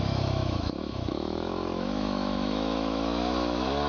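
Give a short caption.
Single-cylinder four-stroke engine of a 2010 Yamaha WR250R dual-sport motorcycle running under way on a dirt trail. Its pitch rises and falls with the throttle.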